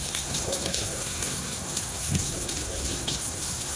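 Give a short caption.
Steady rain falling: a continuous hiss dotted with the ticks of individual drops.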